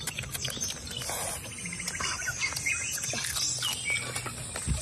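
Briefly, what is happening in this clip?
Crackling and clicking of grilled crab shells being broken and chewed.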